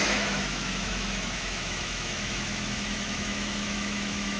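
BMW E46's N42 four-cylinder petrol engine idling steadily just after starting, heard from inside the cabin; running smoothly on fresh oil after an oil change.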